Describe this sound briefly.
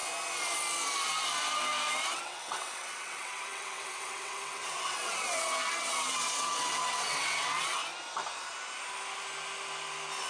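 Bosch GKS 185-Li brushless cordless circular saw with a Standard for Wood blade making three crosscuts through a thick plank with a knot.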